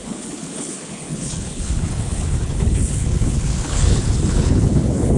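Wind buffeting the microphone, a low rushing noise that grows louder about one and a half seconds in.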